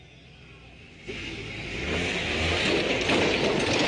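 Off-road vehicle engine running, getting louder from about a second in, with a growing rush of noise over it.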